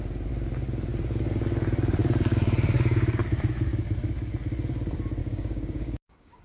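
A motor vehicle engine running close by, swelling to its loudest about two and a half seconds in and easing a little, then cut off abruptly about six seconds in, leaving faint background.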